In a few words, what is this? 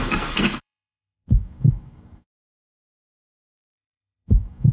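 engine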